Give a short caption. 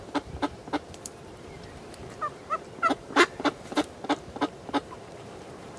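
Live Semyonov decoy hen duck quacking in short runs of sharp quacks, calling to draw in drakes.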